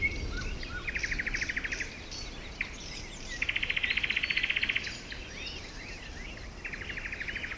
Chernobyl Zone, Ukraine - Malenki-Minki / Storm
the end of storm in the Chernobyl Zone.
Zoom H4, soundman